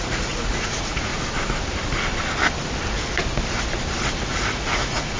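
Felt-tip inking pen scratching short, quick strokes on paper, faint and irregular, with one sharp tick about halfway through.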